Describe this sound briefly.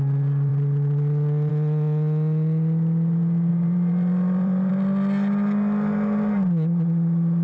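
Motorcycle engine running hard on a winding road, its note rising and falling with the throttle through the bends.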